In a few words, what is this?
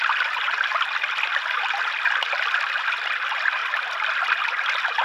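stream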